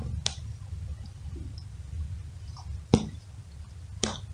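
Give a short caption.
Domestic cat purring in a low, steady rumble while being stroked, with four sharp clicks.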